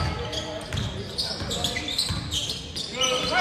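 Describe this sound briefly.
A basketball being dribbled on a hardwood court in an echoing gym, amid the voices of players and spectators, with a couple of brief high squeaks.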